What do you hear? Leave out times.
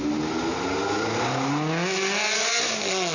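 Yellow Ferrari's mid-mounted V8 accelerating hard.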